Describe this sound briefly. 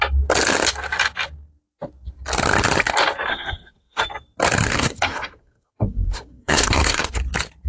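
Tarot cards being shuffled by hand: about six short, crisp bursts of card rustling and slapping, several with a low thud underneath.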